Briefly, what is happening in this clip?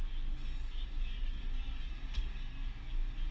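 Deutz DX 4.70 tractor's air-cooled diesel engine running under way, heard from inside the cab with cab rattle, the tractor pulling a loaded slurry tanker.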